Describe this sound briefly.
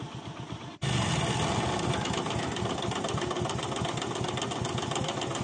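Hero commuter motorcycle's single-cylinder four-stroke engine running with its new timing chain fitted, the revs easing off.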